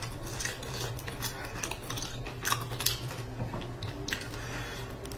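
Close-up eating sounds: chewing of fried dough cake with moist mouth clicks and a few sharp crackles, the loudest about two and a half seconds in, over a steady low hum.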